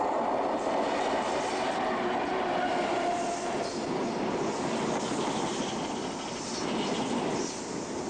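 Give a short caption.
Electric express passenger trains passing at speed on overhead-wired main-line track.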